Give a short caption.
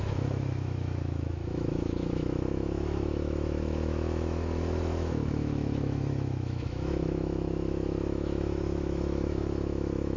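Yamaha Raptor 700 ATV's single-cylinder four-stroke engine running under changing throttle while riding, its pitch shifting as the rider rolls on and off the gas.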